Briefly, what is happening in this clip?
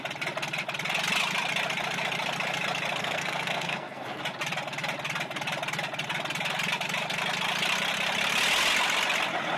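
Leyland 600 six-cylinder diesel running with no exhaust manifold fitted, firing straight out of the open exhaust ports, on its first run after fitting overhauled cylinder heads and injectors.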